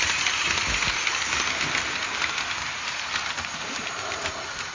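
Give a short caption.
Märklin HO-scale S 3/6 model steam locomotive running with a train of coaches on Märklin M-track, giving a steady hiss with the running noise of the train on the metal track.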